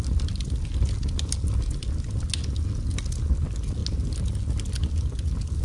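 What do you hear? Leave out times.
Wood fire burning in an open fireplace: a steady low rumble of flame with scattered sharp crackles and pops from the burning logs.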